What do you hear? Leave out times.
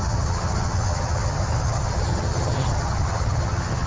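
Steady chorus of crickets, a continuous high-pitched trill, over a low rumble.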